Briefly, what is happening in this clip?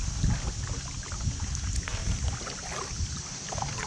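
Double-bladed kayak paddle strokes: the blades dip and splash in the water and drip between strokes, with wind rumbling on the microphone.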